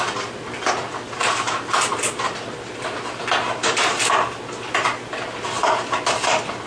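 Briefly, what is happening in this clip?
Umbrella cockatoo biting and chewing a cardboard tube with its beak.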